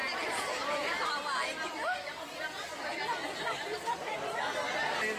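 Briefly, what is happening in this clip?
Many people chattering at once, overlapping voices with no single speaker standing out, at a steady level throughout.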